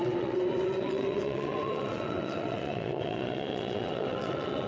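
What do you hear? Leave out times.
Alstom ONIX 1500 IGBT-VVVF traction system of a C751A metro train, heard from inside the carriage: several whining tones climb in pitch together as the train pulls away and accelerates.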